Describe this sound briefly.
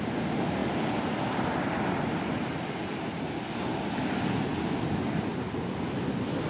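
Ocean surf.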